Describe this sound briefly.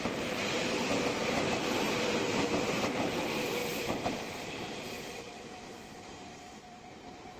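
Tobu Tojo Line electric train approaching and passing close by, its noise building.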